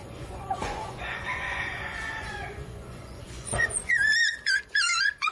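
A rooster crows about half a second in, one drawn-out call. Near the end come louder, high, wavering whines from the hungry Shih Tzu puppies.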